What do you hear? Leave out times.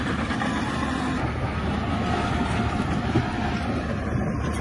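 Shantui crawler bulldozer's diesel engine running steadily under work, its pitch rising and falling a little, with the clatter of steel tracks.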